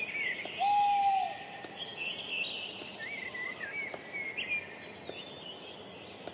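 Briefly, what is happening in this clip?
Several birds chirping and warbling over a steady background hiss.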